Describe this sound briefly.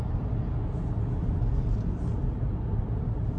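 Steady low rumble of a car's engine and tyres heard from inside the cabin while driving.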